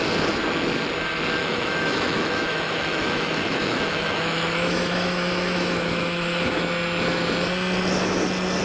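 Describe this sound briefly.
Electric RC plane's motor and propeller running, heard from the onboard camera as a steady whine over a loud rush of air. The whine steps up and down in pitch a few times.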